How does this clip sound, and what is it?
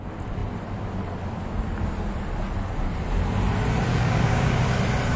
Sound effects > Vehicles
A bus passing by. The sound was recorded at Hervanta (Tampere, Finland). The sound was recorded using Google pixel 6a microphone. No extra gear was used and no editing was performed. The sound was recorded for further classification model development, with a goal to classify vehichles by sound.